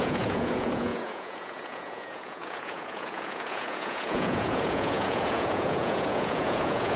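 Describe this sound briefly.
Radio-controlled model warplane in flight, heard from its onboard camera: a steady rush of wind with the hum of its motor and propeller.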